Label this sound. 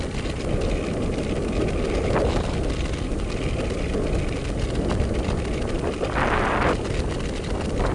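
wind noise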